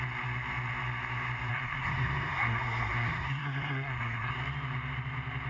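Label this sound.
drone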